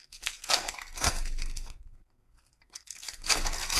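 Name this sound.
card pack wrapper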